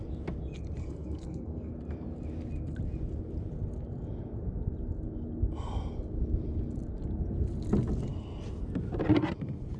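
Handling noise in a plastic fishing kayak: a steady low rumble with scattered small clicks and knocks as gear is moved about on the deck, and a louder scuffle near the end.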